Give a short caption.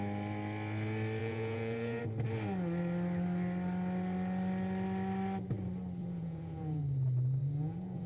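Car engine heard from inside the cabin at full throttle on a track lap.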